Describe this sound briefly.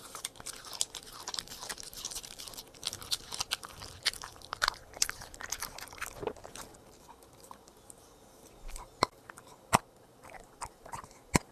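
Corgi chewing and crunching its raw-food meal.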